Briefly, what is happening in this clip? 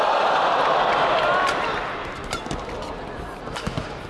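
Badminton rally.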